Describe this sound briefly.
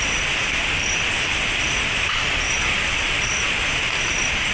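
Night insects.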